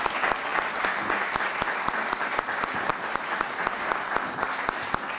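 Audience applauding: a steady round of many people clapping.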